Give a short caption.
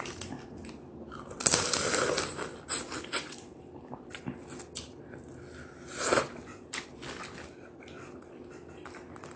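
Boiled crawfish being peeled and eaten close to the microphone: shells cracking and tearing.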